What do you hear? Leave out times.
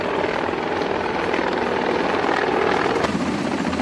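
Mi-24 attack helicopter flying past, its main rotor beating with a rapid chop over the turbine noise.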